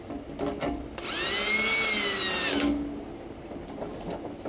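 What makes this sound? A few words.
cordless drill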